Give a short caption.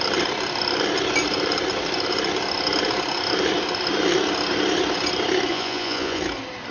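Electric hand mixer running steadily, its beaters whipping cream in a ceramic bowl until it doubles in volume.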